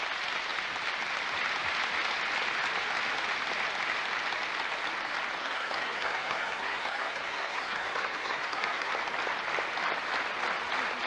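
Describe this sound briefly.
A large audience applauding.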